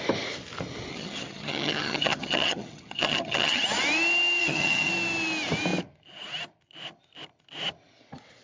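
Cordless drill driving a screw into corrugated steel wall cladding: the motor runs steadily for about two seconds, rising in pitch as it starts and dropping as it stops, then gives about six short bursts near the end. Clicks and knocks of handling the sheet and tool come before.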